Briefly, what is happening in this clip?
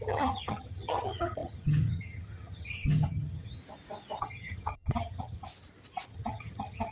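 Aseel chickens clucking in short calls.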